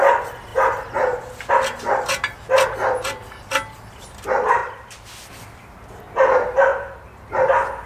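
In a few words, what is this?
dog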